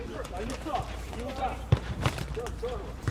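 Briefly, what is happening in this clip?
Players' voices shouting across an outdoor football pitch.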